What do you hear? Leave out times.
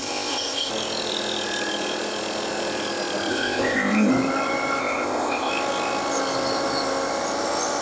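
Electric drill with a diamond-tipped hole-saw bit grinding a hole through the glazed ceramic base of a clay pot, wet with water as lubricant: a steady grinding with the drill motor's note underneath.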